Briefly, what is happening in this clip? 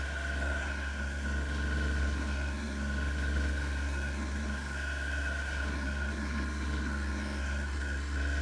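400 W electric oscillating knife tool of a CNC flatbed cutter running steadily as it cuts a 50 mm closed-cell EVA foam sheet: a deep, even hum with a steady high whine over it.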